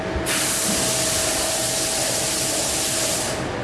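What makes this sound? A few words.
gas hiss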